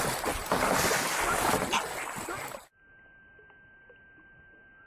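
Loud splashing water and noise around a kayak, with scattered sharp knocks. It cuts off abruptly about three seconds in, leaving only a faint steady high-pitched tone over hiss.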